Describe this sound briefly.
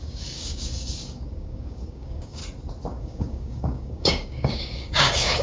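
Paper towel being handled and crumpled close by, with a few knocks.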